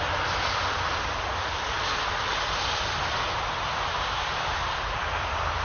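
Electric locomotive humming and hissing steadily, with a low drone underneath, as it stands or moves very slowly in the station.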